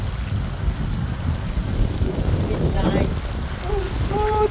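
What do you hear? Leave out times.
Water from a fountain's jets splashing into its stone basin, a steady hiss of falling water, with wind rumbling on the microphone.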